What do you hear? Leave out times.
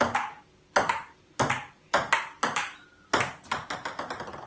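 Table tennis rally.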